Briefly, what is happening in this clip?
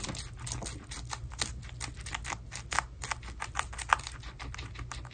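Two guinea pigs biting and chewing celery stalks.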